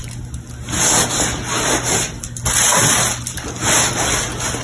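Plastic shopping bag and polyester pillow stuffing rustling and rubbing as handfuls of fiberfill are pulled out and packed into a fabric pillowcase, in several short bursts.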